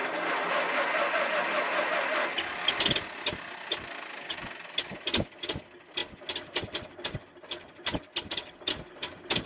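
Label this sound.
truck engine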